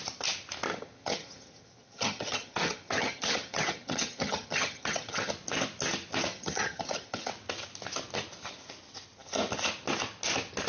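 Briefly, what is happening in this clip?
A tarot deck shuffled by hand: several runs of rapid flicking and slapping of cards, with short pauses between them.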